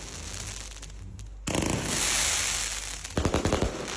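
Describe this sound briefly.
Clobbering Time consumer firework cake firing aerial shots.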